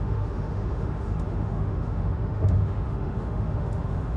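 Steady low rumble of a car being driven, heard from inside the cabin, with a brief louder bump a little past the middle.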